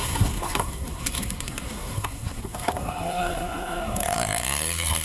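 Wind buffeting the microphone over open water on a boat, with scattered knocks. About two and a half seconds in, a steady pitched tone holds for under two seconds, and a high hiss comes in near the end.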